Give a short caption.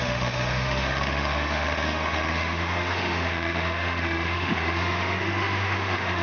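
Belarus tractor's diesel engine running loud under load, hauling a trailer of sugarcane, its pitch shifting up and down in steps.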